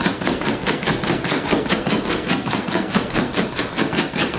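Two wool-stuffed ink balls rapidly dabbed on a forme of lead type, inking it for printing on an 18th-century-style wooden hand press: a quick, even run of taps, about six or seven a second.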